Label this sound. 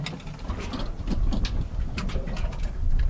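shotgun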